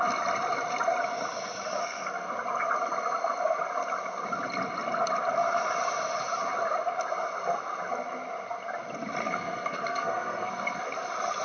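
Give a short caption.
Underwater sound of divers breathing through scuba regulators.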